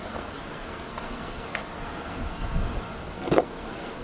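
Steady outdoor background hiss and low rumble with some rustle, and a soft thump about three and a half seconds in.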